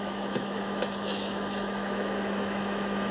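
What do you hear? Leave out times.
A few light knocks.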